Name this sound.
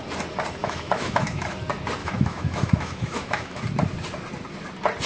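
plastic visor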